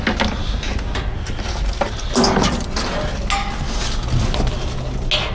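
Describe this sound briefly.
Clattering and rustling of merchandise, bags and boxes being shifted about inside a dumpster: a string of irregular knocks and scrapes.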